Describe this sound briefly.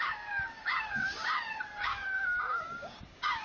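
Husky puppies howling in high, wavering voices through a laptop speaker.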